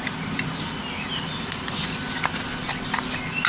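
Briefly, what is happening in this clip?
Scattered sharp clicks and light taps of small metal and plastic parts as gloved hands fit the white ignition points cover onto a small engine's crankcase. A steady low hum runs underneath.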